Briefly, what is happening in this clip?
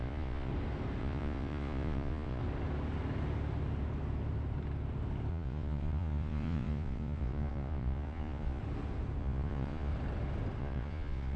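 Steady city road traffic heard from a moving bike: vehicles running along the street, with a constant low rumble.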